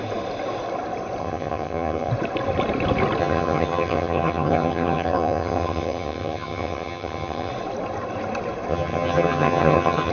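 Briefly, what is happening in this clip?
Underwater sound of scuba regulator exhaust bubbles: continuous muffled bubbling and gurgling that swells in several surges as divers breathe out.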